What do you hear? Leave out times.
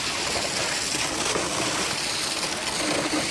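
Concrete being pumped through a concrete pump's rubber delivery hose into ICF foam wall forms: a steady mechanical running noise.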